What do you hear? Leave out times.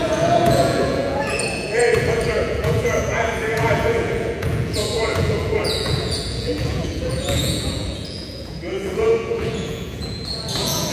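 Basketball being dribbled on a hardwood gym floor, a run of sharp bounces, amid the overlapping voices of players and spectators in the gym.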